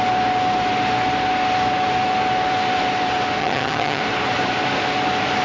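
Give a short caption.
Gleaner S77 combine harvesting corn: a steady machine drone with a constant high whine over it.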